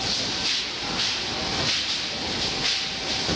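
Industrial fans in a bay-leaf cleaning line running, a steady loud rushing hiss of blown air with a faint hum underneath. It cuts off suddenly near the end.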